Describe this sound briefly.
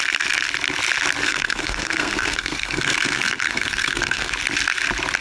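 Waterfall water rushing and spattering close by, a loud dense crackling hiss like heavy rain on a surface.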